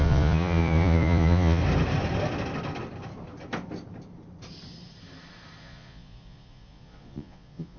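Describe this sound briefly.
Heavy Mack truck's diesel engine idling steadily.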